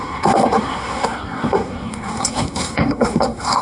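Knife cutting into a chocolate-glazed cake on a plate: irregular clicks and scrapes of the blade against the firm chocolate coating and the plate, as the coating resists being cut.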